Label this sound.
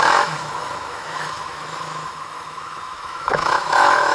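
dirt bike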